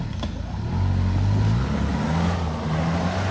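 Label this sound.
vehicle engine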